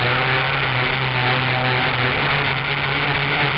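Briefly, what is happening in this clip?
Race car engine heard from on board, running hard at racing speed, its pitch rising and falling with the throttle through the corners.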